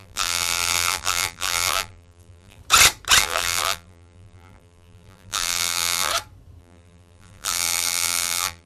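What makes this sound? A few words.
tufting gun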